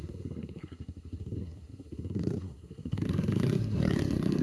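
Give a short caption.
Motorcycle engines running steadily.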